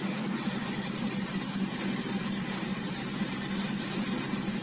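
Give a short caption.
Piper Warrior's four-cylinder Lycoming engine and propeller running steadily on final approach, heard from inside the cabin as a loud, even drone.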